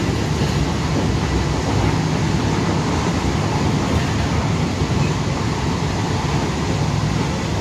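Steady rumble and rush of a moving passenger train, heard from inside the carriage.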